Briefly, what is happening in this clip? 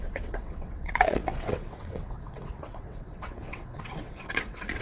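An animal chewing: irregular crunches and clicks over a low steady hum.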